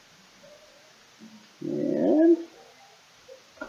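A domestic cat meowing once, a single pitched call just under a second long about two seconds in, rising then falling in pitch; otherwise quiet room tone.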